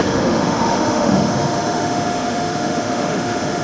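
Steady machinery hum and hiss with a faint, steady high whine.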